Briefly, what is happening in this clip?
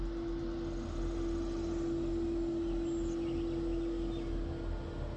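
Street sweeper truck driving past with its rotating brushes on the road.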